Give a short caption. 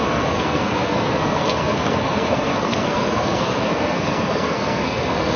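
Steady rush of a shallow stream's current over a rocky riffle, with low wind buffeting on the microphone.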